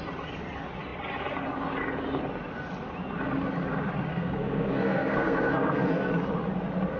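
Helicopter flying overhead carrying an underslung small tractor: a steady drone of engine and rotor that grows louder about halfway through.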